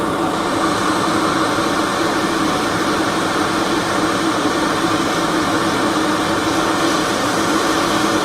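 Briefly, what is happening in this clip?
Hot air rework station blowing at a low airflow setting, a steady hiss with a faint hum, as hot air at about 380 °C reflows solder on corroded surface-mount components.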